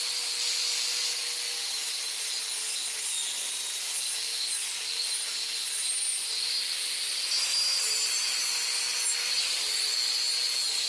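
A 4-inch angle grinder with a wire brush running continuously against a steel mower blade, scrubbing off crusted grass and rust. There is a steady motor whine that wobbles slightly under load, beneath a loud, harsh scratching hiss.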